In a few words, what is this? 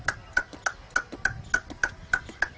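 tongue clicks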